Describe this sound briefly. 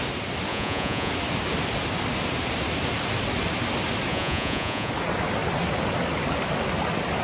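The 70-metre Sendan Todoroki waterfall.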